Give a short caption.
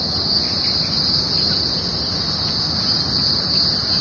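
Steady, high-pitched chorus of several insects singing at once.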